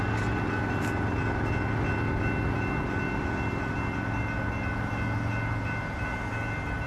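Train at a level crossing: a steady low engine hum with steady high-pitched tones held above it.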